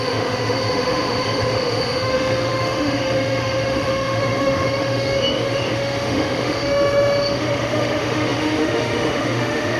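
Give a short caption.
Siemens Charger SC-44 diesel-electric locomotive accelerating: its Cummins QSK95 V16 diesel runs steadily under load beneath several whines from the traction motors that slowly rise in pitch as the train gathers speed.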